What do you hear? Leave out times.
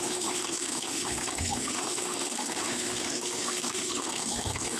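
Aquarium water bubbling and trickling steadily, stirred by aeration, over a low steady hum.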